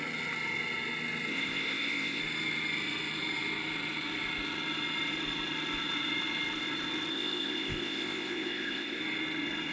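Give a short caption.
Steady mechanical hum with several high whining tones, picked up underwater.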